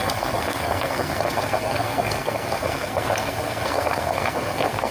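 Steel pot of seasoned meat bubbling on the stove: a steady, dense crackle of many small pops.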